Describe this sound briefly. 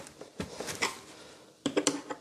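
Clicks, clinks and knocks of flat-pack furniture assembly: small metal cam-lock fittings handled and turned with a screwdriver, and particleboard panels knocked and set into place.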